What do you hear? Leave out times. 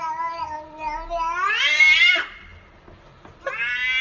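A domestic cat giving two long, drawn-out meows.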